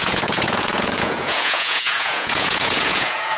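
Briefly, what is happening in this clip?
A plastic printer being smashed apart: rapid, loud bangs and crashes with clattering of broken plastic pieces, broken by a few brief pauses.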